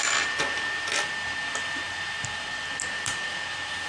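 Plastic K'nex rods and connectors clicking as they are handled and snapped together: a few sharp clicks, the loudest about a quarter second in and two close together near three seconds.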